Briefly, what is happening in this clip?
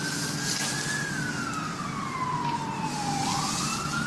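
Emergency vehicle siren wailing.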